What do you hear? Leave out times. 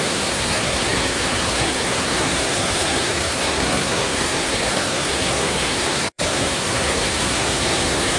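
Steady rush of river water spilling over a low concrete weir.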